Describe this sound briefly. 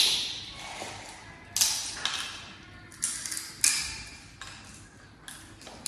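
Sunflower seeds being cracked open.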